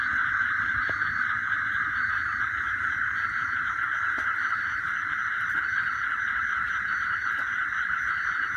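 A night chorus of insects: a dense, steady trilling, with a short high chirp repeating about once a second.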